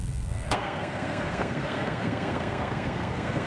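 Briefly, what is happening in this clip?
Aerobatic biplane's engine and propeller running steadily, with rushing air, heard from the cockpit.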